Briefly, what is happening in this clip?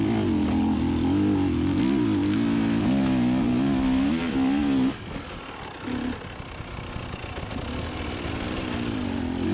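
Enduro dirt bike engine, heard from the rider's own bike, revving and dropping off again and again as the throttle is opened and closed over rough trail.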